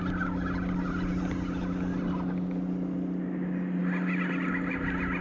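Shimano Aernos XT 5000PG spinning reel being cranked to retrieve line with something heavy on it, giving a fluttering whir that comes in twice, over a steady low hum.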